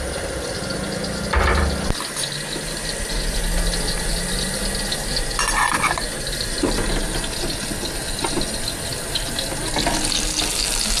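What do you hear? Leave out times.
Filet mignon steaks frying in hot oil in a skillet on a propane camp stove, with a steady sizzle and a few knocks of pan and utensils.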